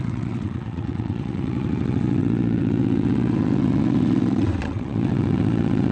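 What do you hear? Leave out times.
Victory Vegas 8-Ball's V-twin engine running steadily at a low note.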